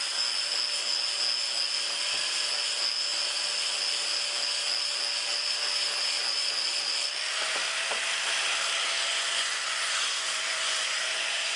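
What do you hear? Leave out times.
Handheld plasma cutter cutting steel plate: a steady hiss from the arc and its air jet.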